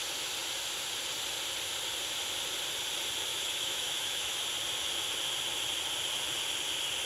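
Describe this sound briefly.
Many silver lance lights burning together on a lancework frame, giving a steady fizzing hiss.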